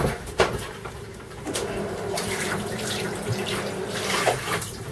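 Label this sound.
water tap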